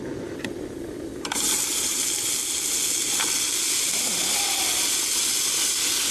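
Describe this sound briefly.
Bacon frying in a frying pan on a camping gas stove.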